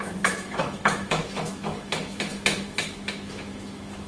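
Knife cutting through the unbaked phyllo top of a chicken pie in a baking dish: a run of light, crisp ticks, about three a second.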